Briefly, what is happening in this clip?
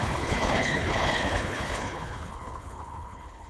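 A ScotRail electric multiple-unit train passes at speed.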